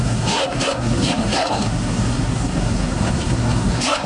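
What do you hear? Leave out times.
An engine running steadily.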